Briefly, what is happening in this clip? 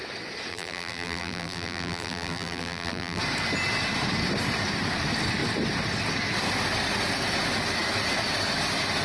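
A sugarcane harvester and the tractor hauling beside it running hard while cutting cane, a dense steady din of diesel engines and machinery. The sound shifts abruptly a few times.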